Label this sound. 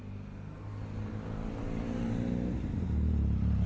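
vehicle engine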